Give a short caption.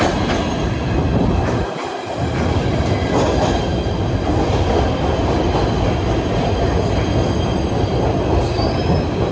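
PATH PA5 rapid-transit train running on the rails, a steady rumble with wheels clattering over rail joints and squealing on the rails.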